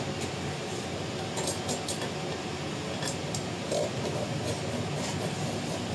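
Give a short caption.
Scattered light clicks and taps of small parts, screws and a hand tool being handled during assembly of a scale-model crawler chassis kit.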